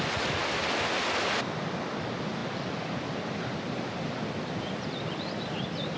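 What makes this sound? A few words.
rushing noise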